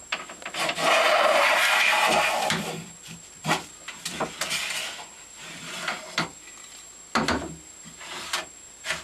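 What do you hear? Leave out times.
Stanley No. 72 chamfer plane cutting a chamfer along a wooden edge: a run of scraping planing strokes, mostly short.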